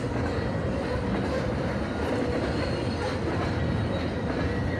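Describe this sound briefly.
Cars of a long Canadian Pacific double-stack container train rolling by, a steady rumble of steel wheels on the rails with a clickety-clack from the wheels over the rail joints.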